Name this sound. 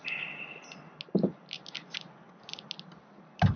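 kayak hull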